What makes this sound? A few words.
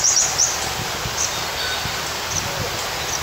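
bird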